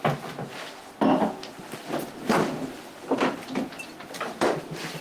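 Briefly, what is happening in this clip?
Kitchen clatter of dishes and utensils being handled at the counter.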